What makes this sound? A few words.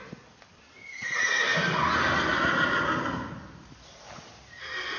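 horse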